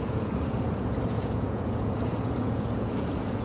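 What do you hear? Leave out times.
Steady low engine drone of a large roll-on/roll-off cargo ship under way, an even hum that runs on without change.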